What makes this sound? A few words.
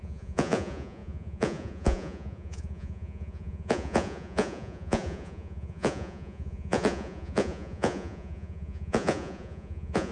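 fireworks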